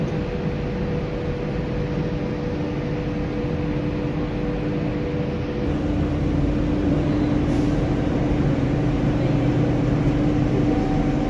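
Trenitalia ETR 104 'Pop' electric multiple unit rolling slowly alongside the platform, a steady electric hum with two held tones. Near the end a rising whine comes in and the sound gets louder.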